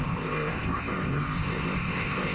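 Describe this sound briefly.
Race car engine revving hard.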